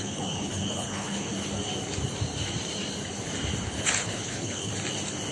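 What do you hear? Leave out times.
Crickets chirping steadily at night, with a few sharp clicks.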